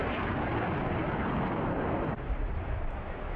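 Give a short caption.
Display aircraft flying over the airfield: loud, steady rushing engine noise.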